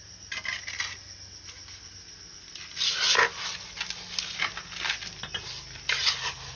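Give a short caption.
Insects droning in a steady high tone throughout.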